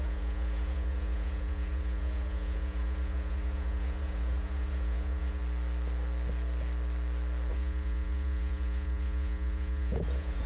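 Steady electrical mains hum on the broadcast audio line, with one brief click about nine and a half seconds in.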